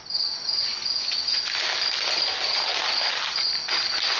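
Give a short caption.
A cricket chirping steadily in a fast, evenly pulsing high trill. Over it, cardboard and paper rustle with light knocks as a cylinder sleeve is taken from a parts box and unwrapped.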